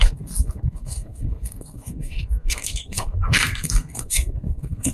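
Irregular rustling and scratching of paper as a hand-sewn paper booklet is handled and its thread pulled through, mixed with a pen writing on paper; the busiest stretch comes about three and a half seconds in.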